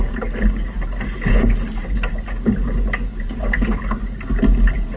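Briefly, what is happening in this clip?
Wind buffeting the microphone with water slapping against a small motorboat's hull, broken by irregular knocks.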